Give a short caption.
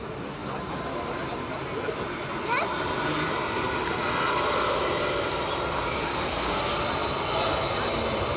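Airbus A380 taking off on its four turbofan engines at takeoff thrust.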